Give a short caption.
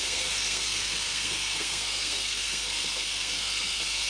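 Fully automatic four-head crown capper running.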